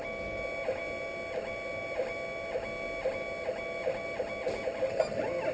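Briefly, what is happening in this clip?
3D printer running a print.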